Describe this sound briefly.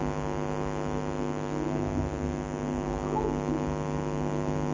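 Steady electrical mains hum with a buzzy stack of overtones, picked up in the recording.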